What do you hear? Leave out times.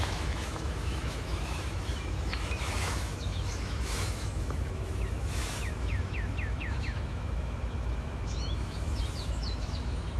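Outdoor ambience: a steady low rumble.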